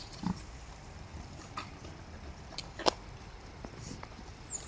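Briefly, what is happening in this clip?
Pigs grunting softly a few times, with scattered rustling and clicks as they move about.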